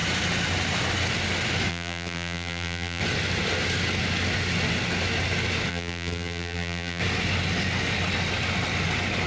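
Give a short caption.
Battery-powered TrackMaster toy train motors running steadily, their wheels whirring on the plastic track.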